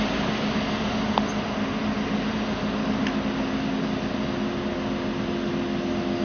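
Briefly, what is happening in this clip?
Diesel locomotive engine running steadily as it slowly moves an Aqua Track rail-cleaning car, with high-pressure water jets hissing onto the rails to wash off leaf residue. The sound slowly fades as the train pulls away, with two or three sharp clicks.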